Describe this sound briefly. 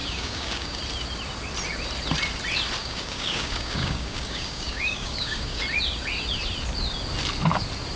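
Outdoor bush ambience: many short bird chirps over a steady high-pitched drone, with a low rumble underneath.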